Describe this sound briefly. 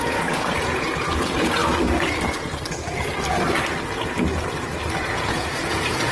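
Chicken in a tomato-yogurt gravy simmering in a metal pot, with a spatula stirring and scraping through it now and then.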